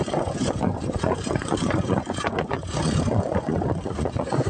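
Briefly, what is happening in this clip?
Motor tricycle's small motorcycle engine running steadily on the move, mixed with wind and road noise on the microphone.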